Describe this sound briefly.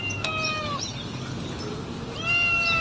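Puppy whining.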